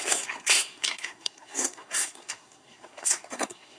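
Close-up eating sounds of soft, saucy tofu-skin sheets (qianzhang): a slurp as it begins, then irregular wet chewing and lip smacks.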